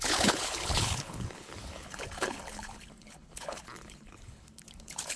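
Water splashing and trickling in several short bursts, with a faint steady low hum underneath.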